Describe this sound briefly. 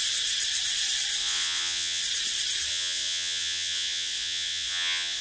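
Cicadas calling in chorus: a steady, high-pitched buzzing drone.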